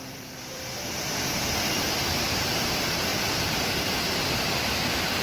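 Large waterfall cascading down a rock face: a steady rush of falling water that swells over the first two seconds, then holds.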